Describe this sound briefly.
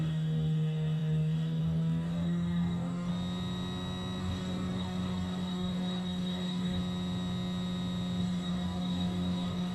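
Electric motor and propeller of an Avios Grand Tundra RC floatplane in flight, heard from the plane's onboard camera as a loud, steady whine.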